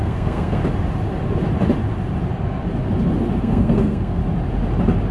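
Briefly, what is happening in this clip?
Keihan 8000 series electric train running at speed, heard from inside a passenger car: a steady rumble of wheels on rail.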